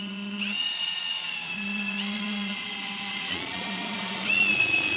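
Cordless drill driving a self-tapping screw straight into a steel wine-rack frame tube, without a pre-drilled hole. Its motor whines steadily, stepping up and down in pitch as the load changes, and runs louder and higher for the last second or so.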